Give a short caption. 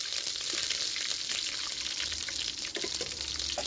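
Hot oil with mustard seeds crackling in an aluminium pot.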